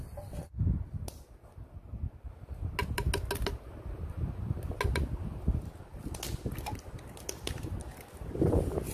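A series of sharp taps and clicks of a metal scoop and utensils against wooden bowls, over a steady low rumble.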